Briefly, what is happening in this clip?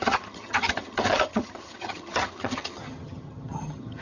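A cardboard shipping box being opened by hand: a quick run of sharp rips, scrapes and rustles from the tape, flaps and packing.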